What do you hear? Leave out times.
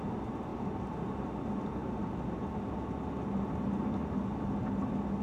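Steady road noise of a car driving, heard from inside the cabin: engine hum and tyres on pavement.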